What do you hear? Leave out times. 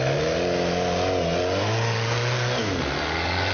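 Off-road 4x4 race vehicles' engines revving hard under load, their pitch rising and falling again and again as they push through grass and mud.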